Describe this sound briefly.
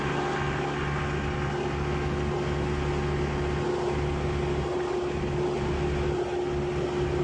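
Small motorboat's engine running steadily under way, a constant hum over the rush of wind and water.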